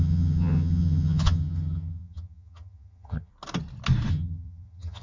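Suzuki Jimny JA11's small three-cylinder engine idling just after starting, then stopping about one and a half seconds in. Several sharp clicks follow as the key is worked for another start attempt, the engine not turning over.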